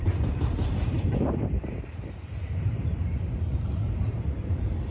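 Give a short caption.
Double-stack container train of well cars passing close by.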